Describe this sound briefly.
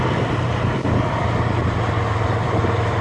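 International Harvester tractor's engine running steadily under load as it pulls a tillage implement through the field, a constant low drone. Two brief clicks come through.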